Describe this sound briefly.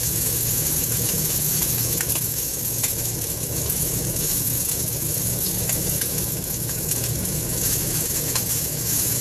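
Bacon wrapped around a grilled cheese sandwich sizzling in a hot skillet, a steady frying hiss with scattered small pops and crackles.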